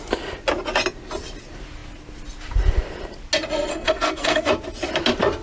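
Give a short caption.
Irregular clicks, knocks and short metallic clinks of a metal cover plate and its machine screws being handled and fitted onto the CNC machine's frame.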